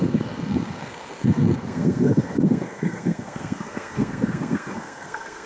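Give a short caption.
Gusty wind buffeting the microphone.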